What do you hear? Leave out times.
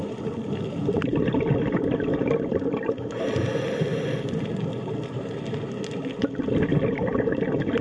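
Underwater ambience: a dense, low rumbling water noise with two brief bursts of bubbling hiss.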